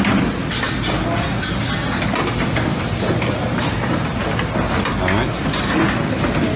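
Serving tongs clicking and scraping against stainless steel buffet pans and a plate while picking up pieces of duck. About four sharp clicks come in the first two and a half seconds, then fainter ones, over a steady background din.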